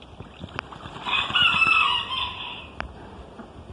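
A rooster crows once, about a second in, a single call lasting about a second and a half that drops in pitch at the end.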